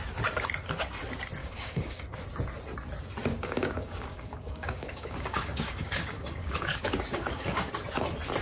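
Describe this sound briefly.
Several small dogs scuffling and playing on a tiled floor, their claws clicking and tapping on the tile throughout, with scattered small dog sounds.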